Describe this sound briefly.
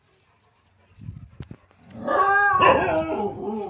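Street dogs at rough play.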